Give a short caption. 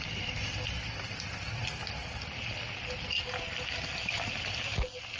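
Onions and spices frying in oil in a miniature clay pot over a tiny fire: scattered small crackles over a low steady hum.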